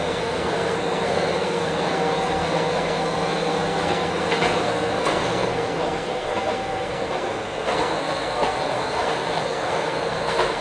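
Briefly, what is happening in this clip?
KiHa 40 diesel railcar heard from inside the car: its diesel engine running steadily under power over the noise of wheels on rail.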